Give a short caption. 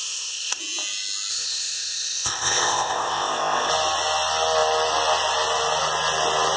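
Homemade 12-volt hand drill built from an RS-555 DC motor.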